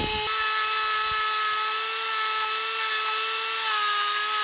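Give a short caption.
A handheld rotary tool running with a steady, high motor whine while its small wire brush scrubs rust off a cast-iron hand plane body, with bursts of scraping where the bit bears on the metal. Its pitch drops and rises a few times as the load on the motor changes.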